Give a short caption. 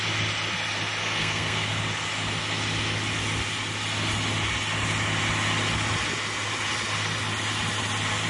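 Large John Deere tractor engine running steadily under load while pulling a seedbed cultivator with rollers through dry soil, the hiss and rattle of the implement working the ground mixed in. It grows louder as the tractor passes close.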